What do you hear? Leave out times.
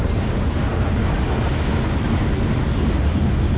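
Freight cars of a BNSF mixed freight train rolling past: centerbeam lumber cars, gondolas, a boxcar and tank cars, their steel wheels running steadily over the rails.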